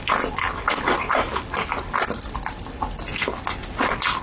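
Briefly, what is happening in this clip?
Close-miked eating sounds: a person biting and chewing, with many wet mouth clicks and smacks following each other irregularly.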